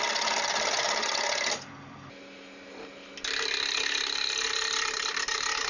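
Wood lathe turning a wood blank with a turning tool cutting the spinning wood: a steady, fast, fine ticking. It stops for about a second and a half about one and a half seconds in, then resumes.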